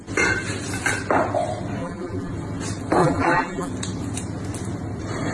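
Metal cutlery clinking against a ceramic plate: four sharp clinks with a short ring, about a second apart at first, then two close together, over a steady low hum.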